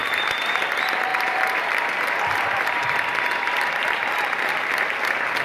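A large audience applauding steadily after a dance performance ends.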